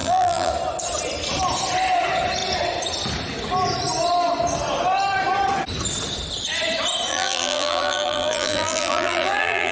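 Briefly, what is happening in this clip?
Live basketball game sound in a gymnasium: a basketball bouncing on the hardwood court amid shouting voices, echoing in the hall.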